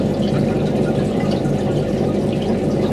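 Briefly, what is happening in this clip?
Aquarium water trickling and dripping steadily, with many small drip-like ticks over a constant low hum.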